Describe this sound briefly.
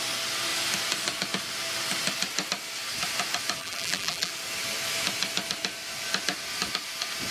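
Steel wood chisel being driven into a wooden beam to chop out a joint notch: a quick, uneven run of sharp knocks as chips split away, over a steady hiss.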